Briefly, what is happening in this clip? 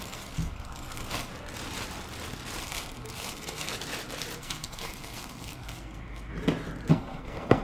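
Clear plastic wrapping crinkling as a boxed autographed baseball is unwrapped and its cardboard box opened by hand.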